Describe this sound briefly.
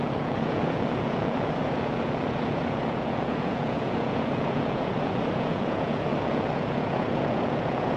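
Boeing B-29 Superfortress's Wright R-3350 radial engines starting up and running.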